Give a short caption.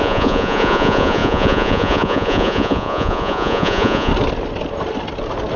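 Electric dirt bike ridden over a rocky trail: a dense clatter of tyres and chassis knocking over stones, with a faint steady high whine throughout.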